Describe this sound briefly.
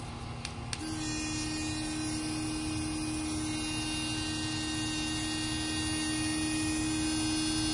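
Sonic electric toothbrush, rated 40,000 strokes per minute, switched on after a click and running with a steady buzz.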